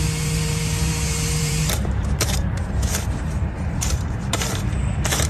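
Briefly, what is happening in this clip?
A long-handled garden tool working soil in a vegetable bed.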